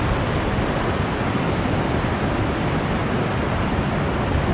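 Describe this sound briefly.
Ocean surf washing onto a beach without a break, mixed with wind buffeting the microphone.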